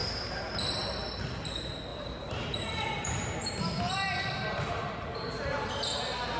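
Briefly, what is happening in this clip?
Sounds of a basketball game in a large gym: the ball bouncing on the hardwood court, short high sneaker squeaks, and indistinct voices of players and spectators calling out, all echoing in the hall.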